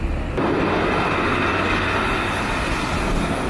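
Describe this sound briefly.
Surf breaking and washing over a pebble beach.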